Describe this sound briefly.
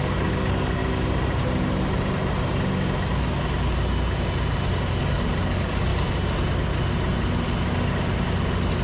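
Light single-engine aircraft's piston engine and propeller running steadily, heard from inside the cockpit with a strong rush of air noise.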